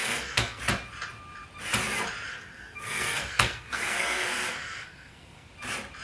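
LEGO Mindstorms Robot Inventor robot's motors and gears whirring in several short bursts as it drives and turns, with a few sharp clicks in between.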